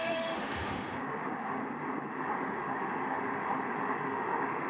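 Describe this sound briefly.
Reform Muli T7 transporter running steadily as it drives through cut hay with its loader wagon, giving a steady, even machine noise.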